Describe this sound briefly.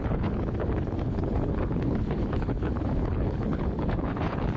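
Heavy wind buffeting on the camera microphone from the rush of air at speed on a bicycle descent, a steady loud rumble with constant gusty thumps.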